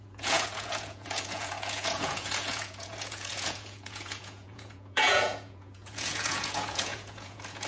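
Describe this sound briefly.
Baking parchment rustling and crinkling while a knife cuts through a sheet of rolled marzipan and the marzipan is peeled off the paper, in short spells of scraping and rustling.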